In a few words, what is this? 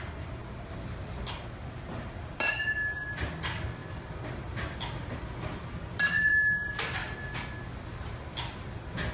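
baseball bat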